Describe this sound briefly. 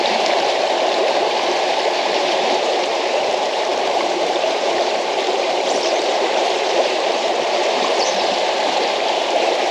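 Fast river riffle rushing over cobbles: a steady, loud rush of water.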